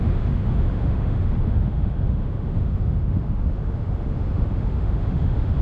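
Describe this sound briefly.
Wind rumbling over the microphone of an action camera on the roof of a moving car, a steady low noise with the car's road and tyre noise underneath.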